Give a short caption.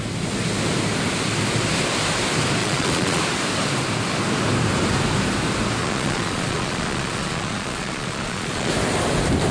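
Sea surf breaking on the rocks outside a sea cave, with wind, heard as a steady rushing hiss.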